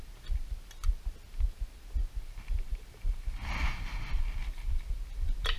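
Low, irregular thumping and rumble of hands working on a Honda CRF250 engine as the cylinder is worked off, with a few light clicks and a short scraping sound about three and a half seconds in.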